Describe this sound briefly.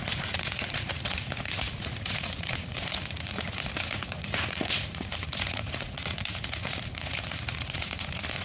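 Large wood bonfire burning hard, crackling and popping irregularly, with many sharp snaps over a steady low rushing noise.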